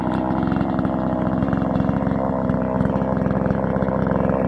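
Two-stroke chainsaw idling steadily, its engine ticking over evenly.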